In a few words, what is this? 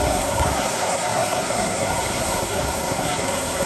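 washing machine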